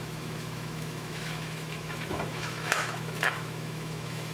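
Sliced mushrooms and onion sizzling steadily in a stainless steel pot, under the steady low hum of a microwave oven running. A couple of faint clicks about three seconds in.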